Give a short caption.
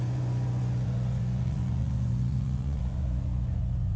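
Off-road 4x4 engines running at low revs under load, the engine note rising and falling as the trucks crawl up a steep trail.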